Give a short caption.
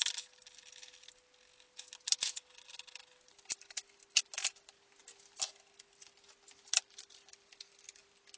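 Irregular light knocks and clicks of glued wooden strips being handled and pressed together on a workbench, with metal clinks as steel bar clamps are set across the panel.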